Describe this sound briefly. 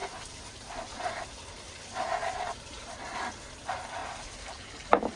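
Soft, irregular pats and taps of hands working and pressing rounds of bread dough on a floured wooden board.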